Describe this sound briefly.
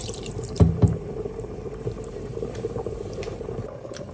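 A utensil knocking against a cooking pot several times, mostly in quick pairs.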